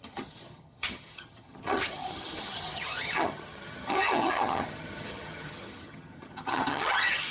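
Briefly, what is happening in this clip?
Desktop PC powering up after the power button is pressed: fans and drives spin up.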